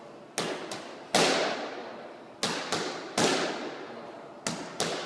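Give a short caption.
Boxing gloves striking focus mitts in quick three-punch combinations: a sharp smack.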